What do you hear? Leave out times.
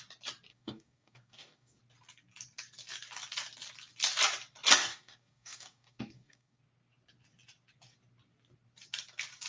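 Foil hockey-card packs being torn open and crinkled by hand, with cards sliding and tapping as they are pulled out and stacked.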